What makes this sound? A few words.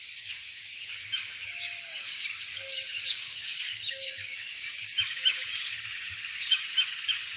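birds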